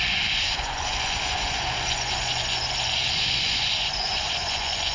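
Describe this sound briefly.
Ducati GT1000's air-cooled L-twin engine running while the motorcycle is ridden, under a loud steady hiss of wind and road noise.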